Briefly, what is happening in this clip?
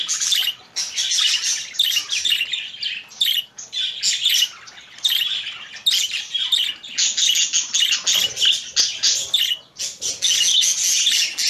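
Budgerigars chattering and warbling: a fast, near-continuous stream of high chirps and squawks with a few short lulls.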